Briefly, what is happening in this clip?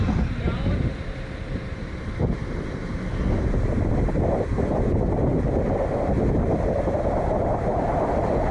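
Wind buffeting the microphone high on top of a grain bin, with a steady low machine hum underneath.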